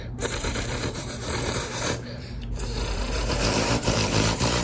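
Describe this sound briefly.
A person imitating a tractor engine with the mouth.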